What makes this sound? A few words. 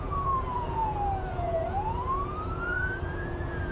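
siren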